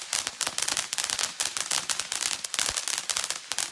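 Shogun Popcorn Fountain, a crackle gerb firework, burning with a dense, unbroken hail of loud crackling pops from its crackling stars, with one deeper thump just before three seconds in.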